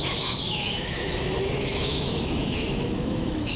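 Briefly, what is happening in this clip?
Indoor go-kart driven hard around the track, heard from a camera mounted on the kart: a steady rumble, a motor whine that rises and falls with speed, and high squealing in the corners.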